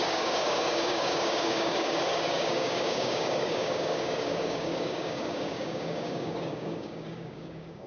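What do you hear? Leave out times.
Fitzmill Model DKAS012 stainless steel hammer mill running loud and steady as its fixed knife/impact blades grind dog food.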